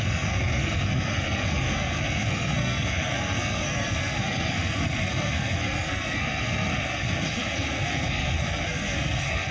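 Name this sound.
waterfall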